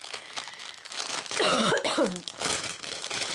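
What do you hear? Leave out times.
Plastic packets of resin diamond-painting drills rattling and crinkling in their plastic wrapping as the bundle is handled, a steady crackle of small clicks.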